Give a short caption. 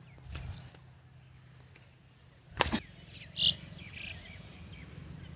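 Sonalika tractor's diesel engine running faintly and steadily, with a few scattered knocks on top.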